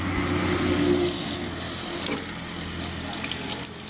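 Running water pouring onto green mangoes and splashing into a plastic bucket of water as hands rub and wash the fruit. A low steady hum lies under the water in the first two seconds.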